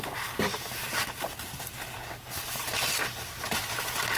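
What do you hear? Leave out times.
Paper pages of a handmade junk journal being handled and turned.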